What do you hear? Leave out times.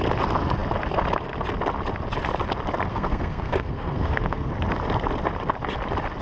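Mountain bike rolling downhill over a loose rocky trail: a heavy wind rumble on the microphone, mixed with tyres crunching on stones and scattered clicks and rattles from gravel and the bike.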